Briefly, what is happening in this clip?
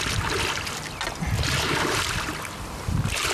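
A hooked pike of around 14 pounds thrashing at the surface in the shallow margin as it is drawn towards the landing net, several separate splashes.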